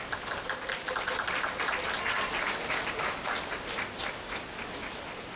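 Audience clapping: a few scattered claps that quickly build into applause, then thin out and die away near the end.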